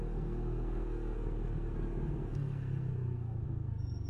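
CFMoto 400NK motorcycle's parallel-twin engine running while riding in town traffic. About halfway through the engine note changes and then falls slowly as the bike eases off.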